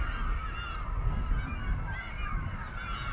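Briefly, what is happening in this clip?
A flock of birds calling continuously, many short honking calls overlapping, over a low rumble.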